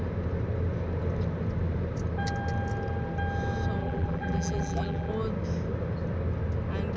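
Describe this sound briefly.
Steady road and engine rumble inside a car's cabin while driving at expressway speed.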